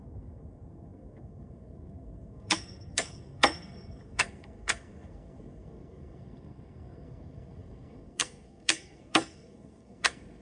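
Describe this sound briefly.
Hammer striking a chisel to clean up mortise notches in a white oak timber.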